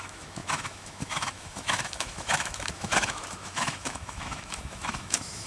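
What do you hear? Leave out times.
Horse's hooves trotting on a sand arena surface, a run of soft rhythmic hoofbeats.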